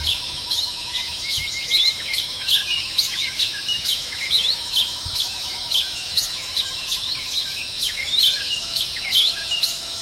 種瓜路4-2號, Puli Township - Birdsong
Crowing sounds, Bird calls, Early morning
Zoom H2n MS+XY
Puli Township, Nantou County, Taiwan, 11 June 2015